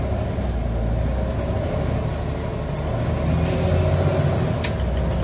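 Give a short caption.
Scania N94UD double-decker bus's diesel engine heard from inside the passenger saloon, pulling hard in a ZF Ecomat automatic kickdown.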